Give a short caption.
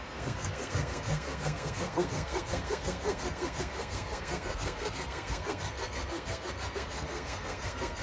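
Hand saw cutting into a tree branch, rasping in steady back-and-forth strokes.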